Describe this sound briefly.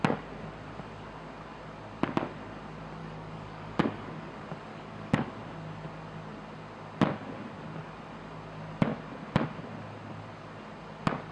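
Aerial firework shells bursting in a display.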